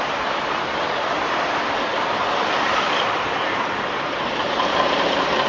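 A steady engine drone, swelling a little louder near the end.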